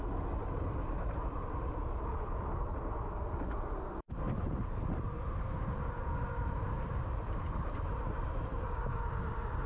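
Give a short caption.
Wind rushing over the microphone and road noise from an e-bike riding along, steady and loud.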